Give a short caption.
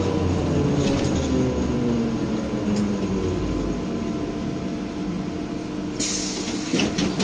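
BTZ-5201 trolleybus heard from inside the cabin as it slows.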